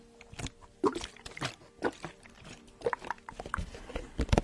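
Close-miked ASMR hand sounds: scattered soft clicks and rustles, then from about three and a half seconds in, hands rubbing and tapping around the microphone in quick, dense strokes.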